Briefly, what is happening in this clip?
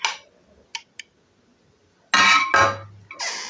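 Plastic toy train parts clicking and tapping as they are handled and turned over in the hands.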